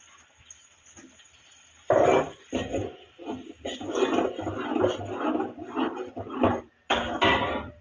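Metal spatula scraping and knocking against a wok as its contents are stirred, starting about one and a half seconds in, with a few sharper knocks near the end.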